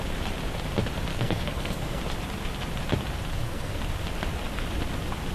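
Rain drops pattering on a hunting blind: scattered, irregular soft taps, a few louder than the rest, over a low steady rumble.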